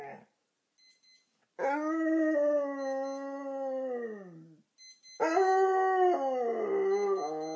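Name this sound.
dog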